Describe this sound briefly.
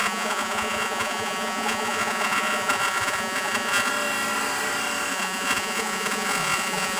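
Blade 120 SR micro RC helicopter in flight: its electric brushed main and tail rotor motors whine steadily over the whir of the rotor blades.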